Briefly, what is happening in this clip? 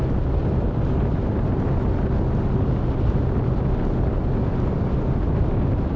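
Bass boat's 150-horsepower outboard motor running steadily at top speed, about 36 mph with the motor trimmed up, heard as a steady low engine tone under heavy wind and the rush of water past the hull.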